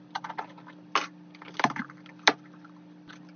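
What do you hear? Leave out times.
Plastic stretch wrap on a cardboard parcel being slit with a blade and pulled off by hand.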